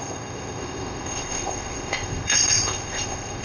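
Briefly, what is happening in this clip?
Blue plastic spoon stirring dry gram-flour mix in a stainless steel bowl: faint scraping.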